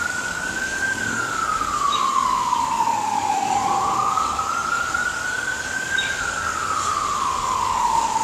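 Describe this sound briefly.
Emergency vehicle siren wailing.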